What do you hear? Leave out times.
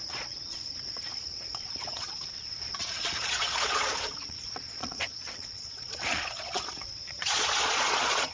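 Water trickling and sloshing, with many irregular clicks and clatters of handling, over a steady high-pitched whine.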